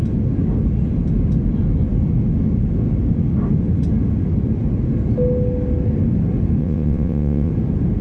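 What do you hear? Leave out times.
Airbus A320's engine and airflow noise heard inside the cabin as a steady, deep roar during the climb after takeoff.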